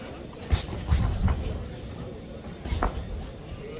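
Boxing gloves landing punches: sharp thuds, one under a second in, a quick flurry about a second later and another near three seconds, over shouting in the background.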